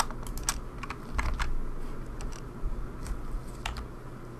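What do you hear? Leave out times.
Irregular clicks of a computer keyboard and mouse being pressed while a spreadsheet is edited, a dozen or so spaced unevenly, over a low steady hum.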